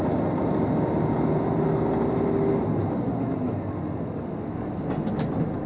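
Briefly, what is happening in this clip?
Running noise of a JR Shikoku 2700 series diesel limited express train heard from inside the car: steady rumble of wheels on rail under the diesel engine's drone, with a few short rail clicks.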